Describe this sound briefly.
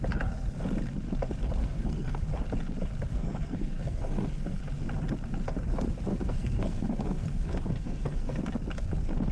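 Wind rushing and buffeting on the microphone while cycling, with many small irregular knocks and rattles throughout.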